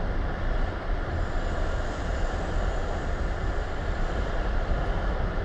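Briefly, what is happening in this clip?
A car driving along a road: steady tyre and wind noise with a deep rumble.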